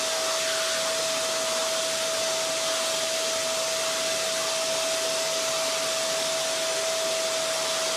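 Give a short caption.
Tacklife PVC01A wet and dry vacuum cleaner running on suction, pretty loud: a steady rush of air with one steady whine from the motor.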